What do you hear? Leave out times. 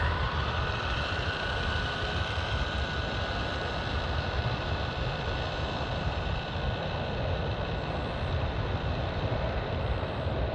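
Steady outdoor rumble of wind on the microphone.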